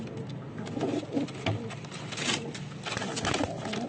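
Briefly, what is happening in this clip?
Domestic pigeon cooing: a low warbling coo that runs on and off, with frequent sharp clicks and scratches over it.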